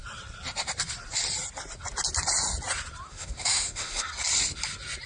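Wind buffeting the phone's microphone in gusts, with a steady low rumble and rustling bursts of clothing and fur against it.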